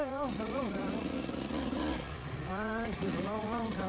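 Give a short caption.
Dirt bike engine ridden hard on a trail, revving up and down as the throttle opens and closes, with repeated rising and falling sweeps in pitch.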